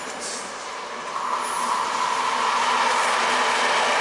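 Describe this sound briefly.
V 100 (DR) diesel-hydraulic locomotive coming up and passing close.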